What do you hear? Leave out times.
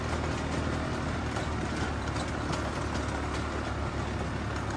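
ATV (quad bike) engines running steadily at low trail speed, a constant low engine drone.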